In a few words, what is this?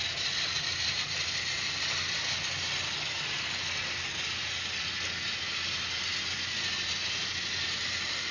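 toy train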